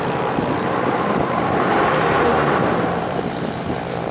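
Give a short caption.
Pipistrel Alpha Electro's electric motor and propeller running as the aircraft taxis.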